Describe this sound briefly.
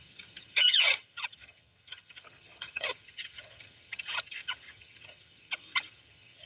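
Alexandrine and Indian ringneck parakeets calling.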